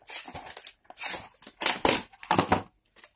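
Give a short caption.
Clear plastic blister packaging and cardboard crinkling and crackling as a boxed power bank is unpacked by hand.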